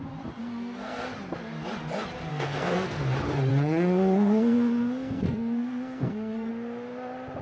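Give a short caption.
Rally car engines at full throttle, one car after another, the first an Opel Adam rally car. The engine note climbs and drops with each gearchange, holds one long high-revving note, and a few sharp cracks come in between.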